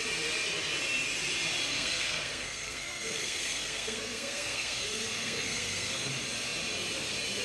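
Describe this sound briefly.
A steady hiss runs throughout, with indistinct voices faintly beneath it.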